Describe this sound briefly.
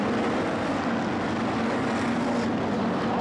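A pack of IMCA Hobby Stock dirt-track race cars' V8 engines running together under race power, a steady loud drone.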